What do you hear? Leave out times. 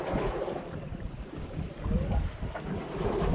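Wind gusting across the microphone over the wash of sea water around a boat.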